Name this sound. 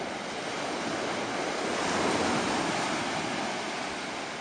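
ocean surf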